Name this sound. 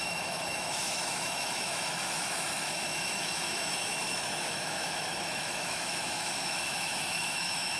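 jet engine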